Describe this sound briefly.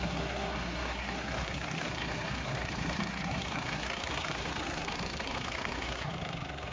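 Tractor engine running steadily as the tractor drives.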